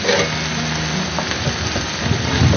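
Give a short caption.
Sliced potatoes and onions sizzling on a hot metal saj griddle.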